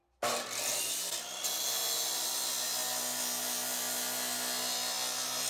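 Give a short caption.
Miter saw cutting through metal tubing.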